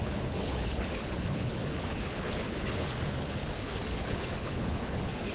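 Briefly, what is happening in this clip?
Norfolk Southern mixed freight train's cars rolling steadily past at close range: the continuous rolling noise of steel wheels on the rails, with clickety-clack over the rail joints.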